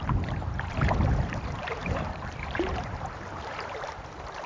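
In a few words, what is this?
wind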